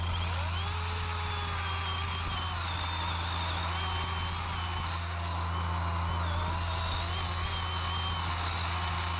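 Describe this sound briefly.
Worx 40-volt cordless chainsaw cutting into a poplar trunk.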